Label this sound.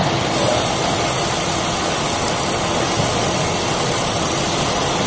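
wind and sea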